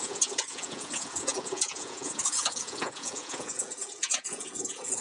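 Solid ice tubes from a tube ice machine dropping out of the outlet and clattering irregularly onto a pile of ice in a metal hopper during harvest, over a steady machine hum.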